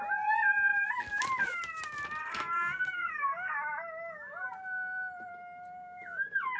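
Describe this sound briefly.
Lucky Duck Super Revolt e-caller playing a recorded coyote howling call through its horn speaker.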